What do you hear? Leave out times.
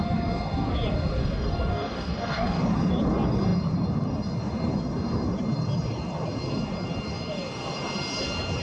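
F-22 Raptor's twin turbofan jet engines running loud in a display pass.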